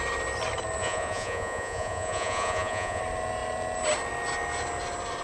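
Hydraulic pump of an RC model Liebherr 946 excavator whining steadily as it digs, its pitch stepping a few times as the arm and bucket move; wind rumbles on the microphone.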